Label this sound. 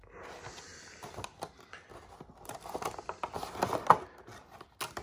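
plastic packaging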